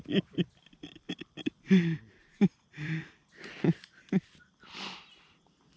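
A man laughing hard: a fast run of ha-ha pulses, about five a second, that breaks up into scattered laughs and breathy, wheezing gasps in the second half.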